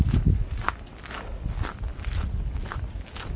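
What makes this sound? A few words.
footsteps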